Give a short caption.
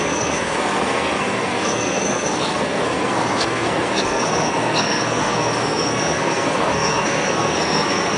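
Steady diesel engine rumble and water noise from motor barges on the canal.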